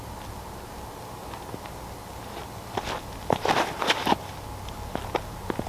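Light footsteps and shoe scuffs on an asphalt driveway as a disc golfer steps through a throw and moves about: a cluster of sharp clicks about three to four and a half seconds in, a few more near the end, over faint outdoor background.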